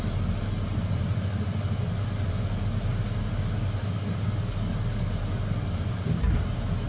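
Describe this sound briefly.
Kitchen range hood extractor fan running with a steady hum over pots boiling on the stove.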